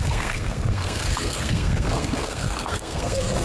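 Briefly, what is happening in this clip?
River water sloshing and splashing while wading through a shallow river, with scattered small splashes and wind rumbling on the microphone.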